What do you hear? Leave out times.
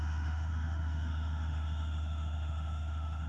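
Diesel engines of an excavator and a tractor running steadily with a deep constant hum while the excavator loads soil into the tractor's trolley.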